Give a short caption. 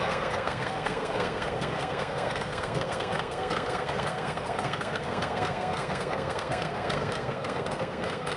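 A GWR pannier tank steam locomotive and its coaches passing, the wheels clicking rapidly over the rail joints.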